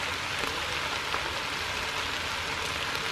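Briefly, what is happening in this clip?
Chicken biryani sizzling in a frying pan on the hob: a steady hiss with small crackles as the little water just added cooks off around the rice, chicken and vegetables.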